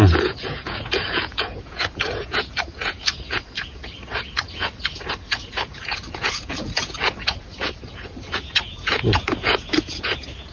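A crisp cucumber bitten into with one sharp crunch just after the start, then chewed, with many small irregular crunches. A short "mm" hum from the eater comes about half a second in.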